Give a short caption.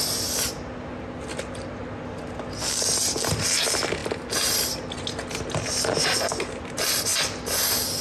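Water squirting out of a squeezed spiky rubber dog ball and splashing into a kitchen sink in irregular spurts.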